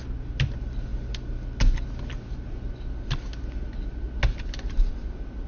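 A handful of short, sharp clicks and knocks, about five, the loudest about two seconds in, over a steady low hum and a faint steady high tone.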